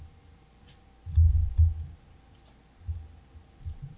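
A few low, dull thumps, the loudest about one and a half seconds in, with faint computer mouse clicks and a faint steady high hum underneath.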